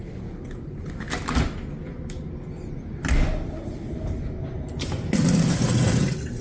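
A single sharp knock about halfway, then a kitchen faucet turned on briefly, with water running into a stainless steel sink for about a second.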